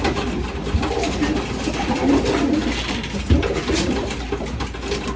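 Racing pigeons cooing in the loft, a steady low warbling chorus, with a soft knock about three seconds in.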